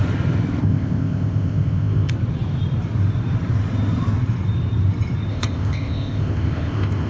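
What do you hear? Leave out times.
Steady low rumble of road traffic going past, with a few light sharp clicks.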